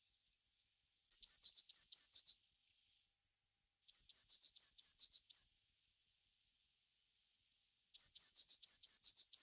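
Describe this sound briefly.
Small songbird singing in short high phrases of quick descending notes separated by brief silences, some phrases ending in a held trill.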